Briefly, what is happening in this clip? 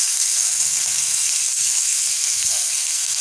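Chopped vegetables (capsicum, potato and cabbage) sizzling as they are tipped into a pan of hot melted ghee: a steady high hiss of frying, with a few faint ticks of pieces landing in the pan.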